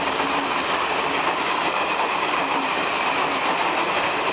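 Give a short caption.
A WDP-4D diesel locomotive, with an EMD two-stroke engine, passes at speed.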